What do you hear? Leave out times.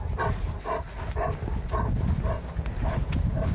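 A dog barking.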